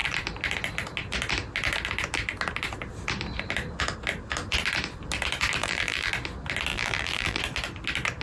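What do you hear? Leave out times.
Fast typing on a TN80 mechanical keyboard fitted with factory-lubed Leobog Greywood V3 linear switches and full foam dampening. Rapid runs of keystrokes come in bursts with brief pauses between them.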